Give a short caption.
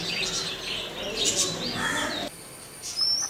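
Oriental magpie-robin singing.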